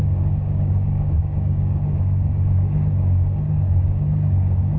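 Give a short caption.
Turbocharged VW VR6 engine running at steady low revs, a deep drone heard from inside the car's cabin.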